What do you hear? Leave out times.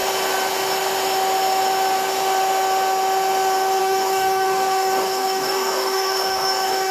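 Festool plunge router running steadily with a high motor whine as it cuts a groove in MDF, while a Parkside PPWD 30 A1 wet-and-dry workshop vacuum extracts the dust through a hose taped to the router.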